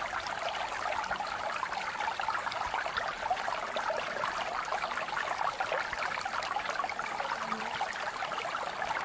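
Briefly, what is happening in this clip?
Steady running water, like a trickling stream, going on evenly without pauses or changes.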